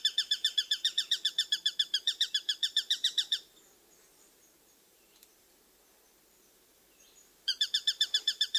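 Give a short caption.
Eurasian sparrowhawk calling in a rapid chattering series of repeated notes, the kek-kek-kek call.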